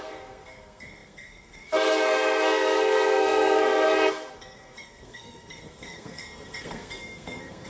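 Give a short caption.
Horn of a Reading Company EMD FP7 diesel locomotive sounding at a grade crossing, a chord of several tones.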